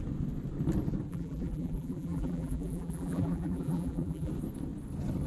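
Dog sled moving over packed snow: a steady low rumble and rattle from the runners and sled frame, with irregular knocks.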